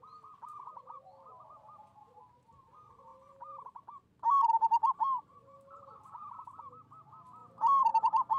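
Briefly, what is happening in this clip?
Zebra dove (perkutut) cooing.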